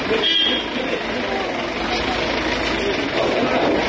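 A short vehicle horn toot about half a second in, over a crowd of people talking and calling out and a vehicle engine running.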